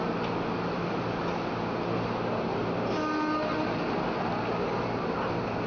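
KRL Commuter Line electric train at a station platform with a steady low hum, and one short horn toot about three seconds in.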